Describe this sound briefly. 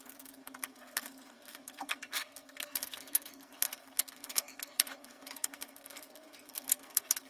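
Small plastic clicks and snaps from a laptop's plastic screen bezel being fitted onto the lid and pressed into its clips.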